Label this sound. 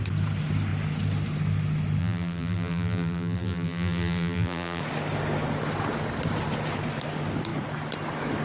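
hum and surf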